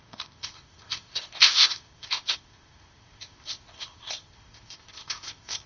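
Dogs' claws clicking and scrabbling on a hardwood floor as a husky and another dog play, in quick irregular taps. A longer scuffling scrape comes a little under two seconds in.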